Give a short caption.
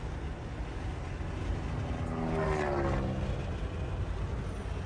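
Steady road and engine rumble inside a moving car's cabin.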